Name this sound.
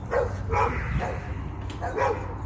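dog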